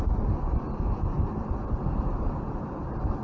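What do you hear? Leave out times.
Wind buffeting the microphone in gusts over water lapping against a small boat's hull.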